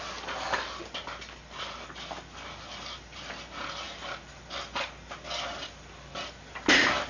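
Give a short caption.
Effortful breathing and a grunt during one-arm presses with a 68 lb plate-loaded iron dumbbell, with metal clinks.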